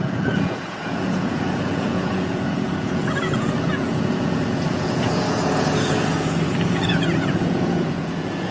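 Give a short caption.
An engine running steadily, with faint voices mixed in.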